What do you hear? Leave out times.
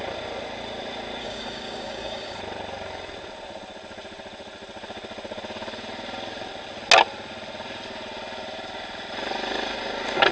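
Off-road motorcycle engine running at low to moderate revs over a rough dirt trail, the revs swelling and easing.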